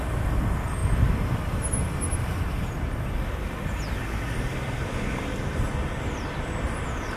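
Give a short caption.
Street traffic.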